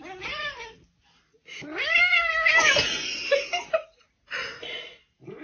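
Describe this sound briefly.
A tabby cat yowling: about four long, wavering cries with short pauses between them.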